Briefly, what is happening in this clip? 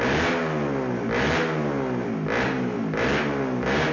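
Suzuki GSX-R150's single-cylinder engine running steadily.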